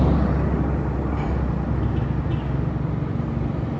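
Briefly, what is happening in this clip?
A motor vehicle's engine passing by on the road.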